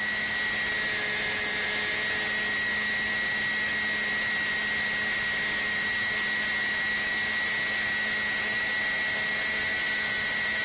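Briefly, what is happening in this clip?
Onboard sound of a radio-controlled flying wing's motor and propeller running at a steady speed: a constant high whine over a loud, even rush of wind on the microphone. The pitch steps slightly a few times.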